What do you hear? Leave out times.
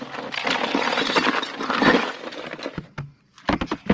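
Rummaging among ice and drink bottles: a long crackling scrape.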